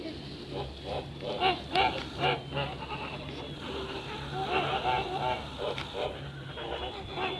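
Kholmogory geese calling: short honking calls in quick runs, bunched about one and a half seconds in and again around the middle, over a steady low hum.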